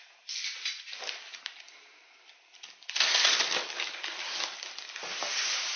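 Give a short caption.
Packaging being handled while unpacking: cardboard and plastic wrapping rustling and crinkling. A few short scrapes come first.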